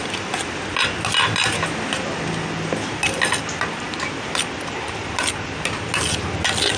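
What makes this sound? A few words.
spoon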